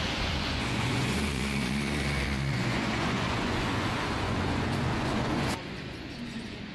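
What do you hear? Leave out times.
Road traffic on a rain-wet street: cars passing with engines running and tyres hissing on the wet road, over a steady hiss of rain.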